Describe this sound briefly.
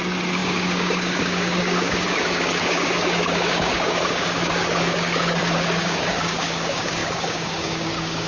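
Small rocky mountain creek running over stones and a little cascade: a steady rush of water.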